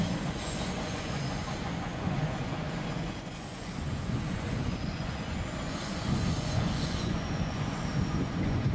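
CSX freight train's autorack and intermodal cars rolling past, a steady rumble of wheels on rail with thin, high-pitched wheel squeals that come and go.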